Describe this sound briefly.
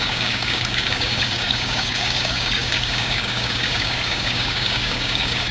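Steady trickle of running water from a backyard koi pond, with a constant low hum underneath.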